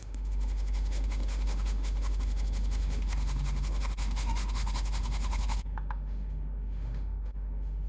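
Bamboo matcha whisk (chasen) whisking matcha in a ceramic bowl: a rapid, steady, scratchy brushing that stops abruptly about five and a half seconds in. A steady low hum runs underneath.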